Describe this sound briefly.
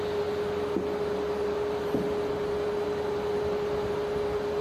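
Steady drone of barge unloading machinery, a constant pitched hum over a wash of noise, with a few faint knocks along the way.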